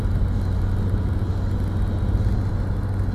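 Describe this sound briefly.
Car cruising at a steady speed, heard from inside the cabin: an even, low drone of engine and road noise.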